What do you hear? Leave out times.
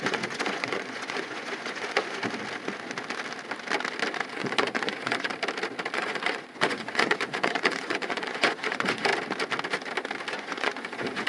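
Rain falling on a car's roof and windshield, heard from inside the car: a steady hiss with many small drop ticks.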